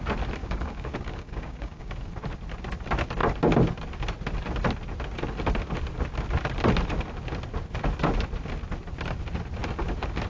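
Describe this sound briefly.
Raindrops falling on a car, heard from inside the cabin: scattered, irregular taps over a soft background hiss.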